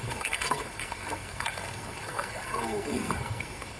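A few sharp knocks from a landing net and fishing gear being handled in a boat as a fish is netted and brought aboard, over a steady low hum, with a short voiced exclamation later on.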